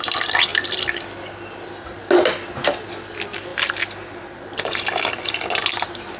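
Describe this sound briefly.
A thin stream of water poured into a pot of double cream, trickling and dripping, with a few sharp knocks.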